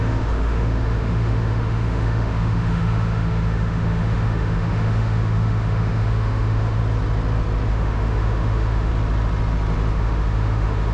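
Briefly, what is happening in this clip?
Zetor 7341 Super Turbo tractor's turbocharged diesel engine running steadily while ploughing.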